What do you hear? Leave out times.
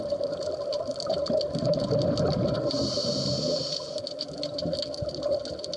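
Scuba diver breathing through a regulator underwater.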